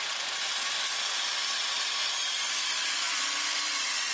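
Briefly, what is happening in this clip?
Electric saw running and cutting quarter-inch acrylic sheet: a steady, even sawing noise without pauses.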